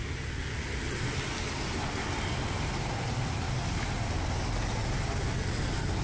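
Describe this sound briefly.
Street traffic noise: motorcycle and scooter engines running and passing, a steady low rumble.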